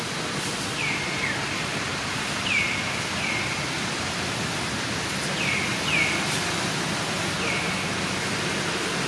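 Outdoor ambience: a steady hiss with short, high chirps that fall in pitch, coming in pairs about every two seconds, four pairs in all.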